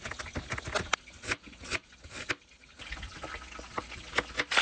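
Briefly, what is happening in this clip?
Butter melting in a hot nonstick wok, sizzling faintly with small crackles.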